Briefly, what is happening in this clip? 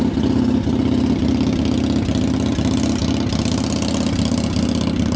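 Air-cooled 1100 cc V-twin of a 2003 Yamaha V-Star 1100 idling steadily.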